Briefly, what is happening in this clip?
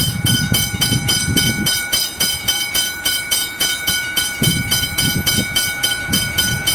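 Level crossing bells ringing rapidly and evenly.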